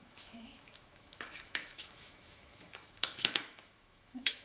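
Hands handling cardstock and craft tools on a cutting mat: light rustles and a few sharp taps, with a quick cluster of louder clicks a little over three seconds in as a plastic glue bottle is picked up.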